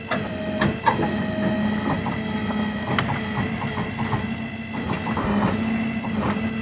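Hydraulic power unit of a tilt-bed shed-moving trailer running with a steady hum and whine while the bed tilts under a wooden shed. Scattered sharp clicks and knocks sound over it, with a run of quick ticks in the middle.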